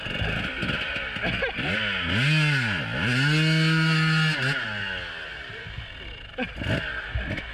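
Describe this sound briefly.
Dirt bike engine revving in repeated surges, the revs dropping and climbing again.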